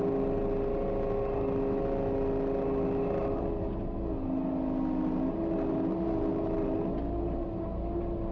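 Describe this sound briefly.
Kubota KX080-3 excavator's diesel engine and hydraulics running under load while digging, heard from inside the cab. A steady drone whose pitch steps up and down several times as the boom and bucket move.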